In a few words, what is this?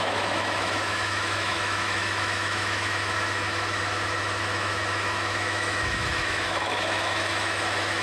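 lathe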